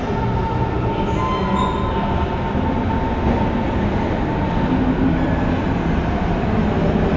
Hauptbahnhof Berlin - station walking, strolling around
Berlin Hauptbahnhof, main station, Tuesday later evening, strolling around through all layers, listening to trains of all sort, engines, people, squeaky escalators and atmospheres.
(SD702, Audio Technica BP4025)